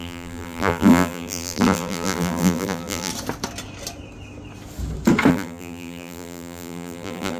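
Fish being handled and dropped on a wooden table: a scatter of wet slaps and knocks on the boards, with two louder ones in quick succession about five seconds in.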